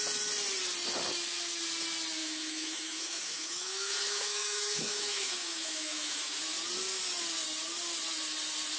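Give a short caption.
Small electric angle grinder with a sanding disc grinding the metal handle of a billhook: a steady whine over a high hiss.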